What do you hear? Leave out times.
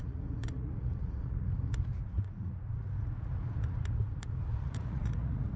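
Steady low rumble of road traffic.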